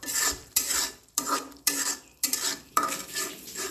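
Metal spatula scraping and stirring onions and spices frying in oil in a metal karahi, about two strokes a second, over a steady sizzle.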